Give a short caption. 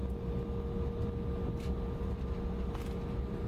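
Cabin noise of a jet airliner rolling out on the runway just after landing: a steady low rumble from the wheels and engines, with a constant hum running through it.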